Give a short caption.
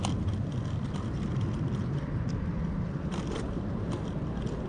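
Cycling along a busy city road: a steady low rumble of wind on the microphone mixed with passing car traffic.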